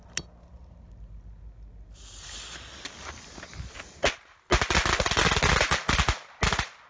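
A 'firecracker machine gun', a pack of small red stick firecrackers fired from a single fuse: the fuse hisses, one bang goes off, then the rest crackle off in a rapid string of loud bangs for about two seconds, with one last bang after it.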